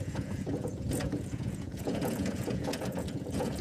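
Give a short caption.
Wooden bullock cart drawn by a pair of bullocks rolling along a dirt road: a steady rattle and clatter of the cart with many small knocks and clicks.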